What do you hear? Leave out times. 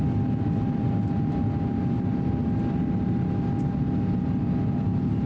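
Steady cabin noise of an Airbus A350-900 climbing after takeoff: its Rolls-Royce Trent XWB engines and rushing air heard from inside the cabin as a deep, even drone.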